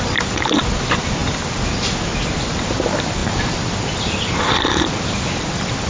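Insects droning steadily at a high pitch, with a couple of faint short clicks near the start and a brief rustle about five seconds in.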